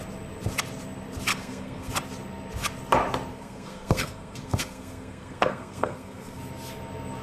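Plastic dough scraper chopping through sourdough dough and knocking on a floured wooden bench: about ten sharp, irregular knocks. A steady low hum runs underneath.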